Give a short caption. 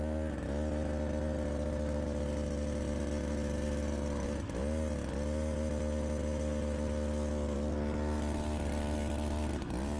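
Mini bike's small engine running under way, its note dipping briefly in pitch a few times as the throttle is eased.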